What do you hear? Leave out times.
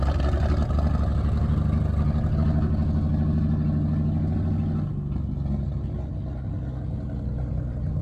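1956 FWD fire truck's engine running as the truck pulls out and drives off at low speed.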